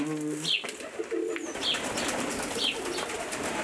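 A flock of domestic pigeons cooing, with low calls near the start and again about one and a half seconds in. Short high chirps come about once a second over a steady background noise.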